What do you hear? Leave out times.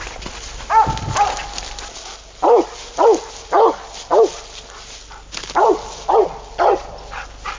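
Squirrel dog giving its treed bark up a tree at a squirrel.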